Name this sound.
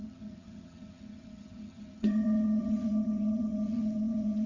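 singing bowl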